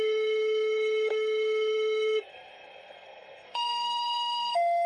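Fire dispatch two-tone paging tones coming through a Uniden BC75XLT scanner's speaker. A long steady tone cuts off about two seconds in, static hiss follows for just over a second, then a short higher tone sounds and, about four and a half seconds in, a long lower tone begins: the tone sequence that alerts a station's pagers to a call.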